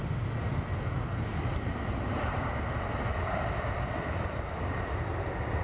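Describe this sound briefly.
Boeing 767-300ER's twin Pratt & Whitney PW4060 turbofans spooling up to takeoff thrust.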